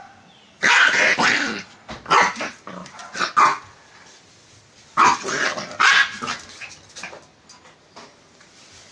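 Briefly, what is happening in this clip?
Small dog barking in about five bouts of quick barks, with short pauses between the bouts.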